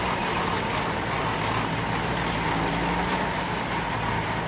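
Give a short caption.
Early open-cab Unimog's diesel engine labouring under load as the truck crawls up a steep, rutted mud track, its pitch rising and falling with the throttle.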